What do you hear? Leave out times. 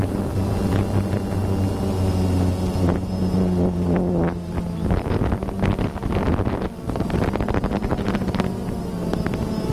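Multirotor drone's motors and propellers running loudly, heard from a camera on the drone itself, the pitch shifting up and down as it climbs and manoeuvres. Wind buffets the microphone at times.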